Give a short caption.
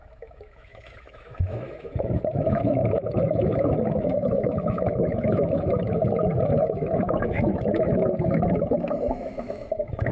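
Muffled underwater rushing and bubbling of swimming-pool water stirred by swimmers, heard with the microphone submerged.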